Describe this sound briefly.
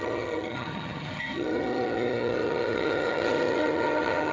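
Air horn on the lead locomotive of a CSX freight train, a GE ES44DC, sounding four long blasts, the last two nearly run together. After the horn stops, the locomotives and cars go by with a steady rolling noise.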